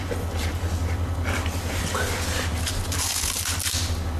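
Plastic snack wrapper crinkling and tearing as it is handled: faint rustles, then a louder crackling patch about three seconds in. A steady low electrical hum runs underneath.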